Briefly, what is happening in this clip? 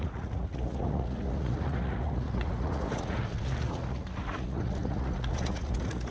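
Mountain bike riding fast down a dirt forest trail: heavy wind buffeting on the microphone over a steady tyre rumble, with frequent sharp rattles and knocks from the bike over the rough ground.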